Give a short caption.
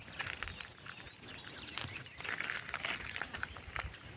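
Steady, high-pitched insect drone of crickets or cicadas, with scattered short bird chirps and occasional low rumbles.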